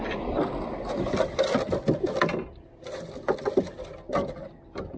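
Water splashing and slapping against a wooden canoe as it is paddled, with irregular knocks of wood on wood, in clusters, over a faint steady hum.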